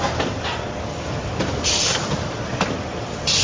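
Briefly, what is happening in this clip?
Automatic corrugated-carton folder gluer stitcher running, a steady mechanical clatter.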